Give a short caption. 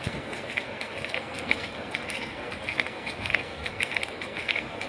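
A dog licking up ice cream.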